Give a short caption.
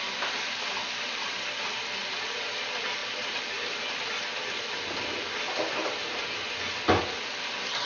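Seasoned beef roast searing in hot oil and butter over high heat: a steady sizzle as the meat browns.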